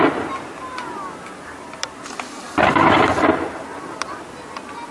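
Fireworks display going off: a loud crackling burst right at the start and another about three seconds in, each under a second long, with scattered single sharp pops between.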